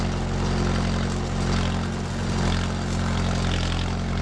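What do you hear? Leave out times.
A 45 hp utility tractor's engine running steadily at an even throttle as the tractor drives along carrying a round hay bale on its front loader.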